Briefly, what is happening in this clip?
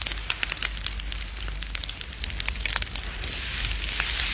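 Steady crackling noise dotted with many short clicks.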